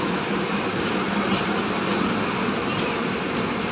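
Steady rumble and hiss of a passenger train rolling past on the next track.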